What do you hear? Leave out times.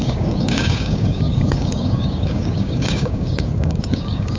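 A metal ladle stirring and clinking in a steel cooking pot over a wood fire, with scattered sharp clicks throughout. Faint birds chirp in the background.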